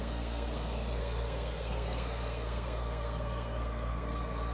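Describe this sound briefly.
Eicher 557 tractor's three-cylinder diesel engine running steadily under load, the tractor in two-wheel drive with one side's brake applied and a rear tyre dug into the soil.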